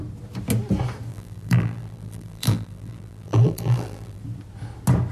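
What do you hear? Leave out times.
Small flat-bladed screwdriver clicking and scraping against the inside of a metal tap body as it prises at the plastic insert seal. About a dozen sharp, irregular clicks, some of them loud.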